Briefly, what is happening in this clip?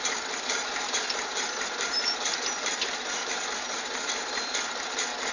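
Front-loader farm tractor's engine running steadily, with a fast, even clatter.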